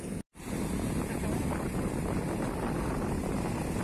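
Sea surf breaking and washing up on a sandy shore, with wind buffeting the microphone; the sound drops out completely for a moment about half a second in, then runs on steadily.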